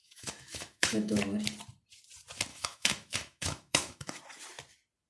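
A tarot deck shuffled by hand: a quick, irregular run of card clicks and slaps, with a short stretch of voice about a second in. The shuffling stops about a second before the end.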